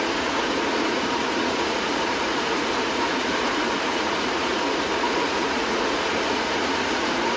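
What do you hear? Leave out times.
Steady, machine-like background noise at an even level, with a faint constant tone running through it.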